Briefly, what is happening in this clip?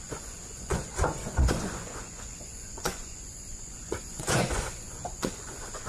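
Oil palm fruit bunches being dropped or tossed onto a heap, giving irregular heavy thuds and knocks.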